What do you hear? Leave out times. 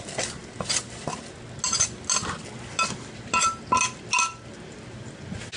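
Metal butter knife tapping and clinking against a glass measuring cup as plastic wrap is worked off the top of the hot candy syrup. The clinks are scattered.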